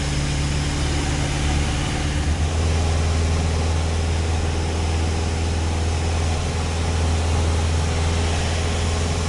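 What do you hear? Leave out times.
Small experimental airplane's piston engine and propeller heard from inside the cockpit as a steady low drone.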